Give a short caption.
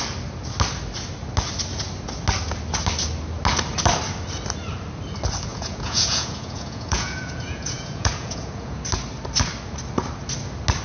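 A basketball bouncing on a hard outdoor court.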